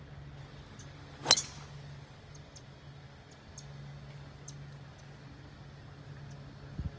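Golf driver striking a teed ball: a single sharp, loud crack of the clubhead on the ball about one and a half seconds in.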